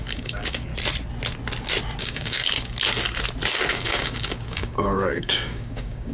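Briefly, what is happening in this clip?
Trading-card pack wrappers being torn open and crinkled by hand, with cards rustled and stacked.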